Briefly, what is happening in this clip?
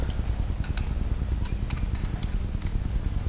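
Scattered light clicks and taps of TIG torch parts being handled as a sharpened tungsten electrode is fitted back into the torch's ceramic cup and collet.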